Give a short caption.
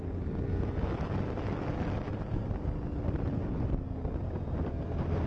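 2015 Yamaha YZF-R1's crossplane inline-four engine running under way, its pitch rising and falling with the throttle, with heavy wind rush on the microphone.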